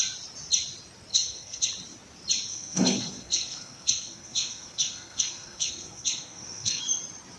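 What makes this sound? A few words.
bird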